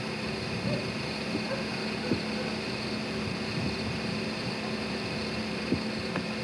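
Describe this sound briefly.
A steady low hum over even hiss.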